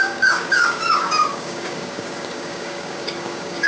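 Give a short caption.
A young pet's short, high cries, each falling in pitch.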